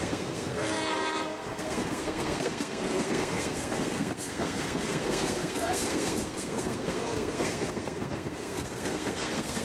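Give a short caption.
Passenger train in motion, heard from aboard a car: steady rumble and clatter of wheels on the rails.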